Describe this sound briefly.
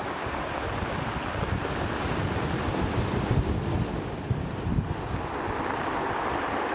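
Atlantic waves breaking and washing over a pebble beach and concrete blocks, with wind rumbling on the microphone.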